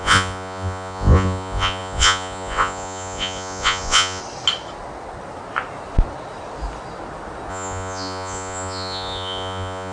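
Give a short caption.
A wooden spoon knocking and clinking against a glass mixing bowl while stirring dry almond flour.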